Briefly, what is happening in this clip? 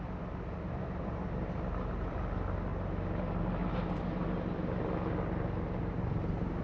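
Helicopter flying overhead.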